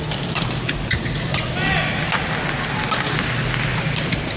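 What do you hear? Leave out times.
Badminton rally in an arena: sharp clicks of rackets striking the shuttlecock scattered throughout.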